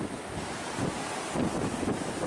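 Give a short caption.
Strong hurricane wind buffeting the microphone in gusts, over the steady noise of ocean surf breaking.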